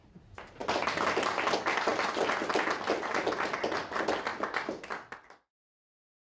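Audience applauding: a crowd's clapping swells in about half a second in and cuts off abruptly about five seconds in.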